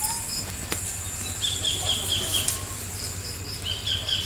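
Outdoor ambience with high, rapidly pulsed chirping calls, two runs of about a second each, over a steady low hum.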